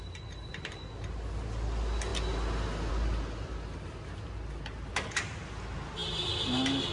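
Steel shipping-crate frame being worked loose with locking pliers: a few sharp metallic clicks and knocks over a low rumble that swells in the middle.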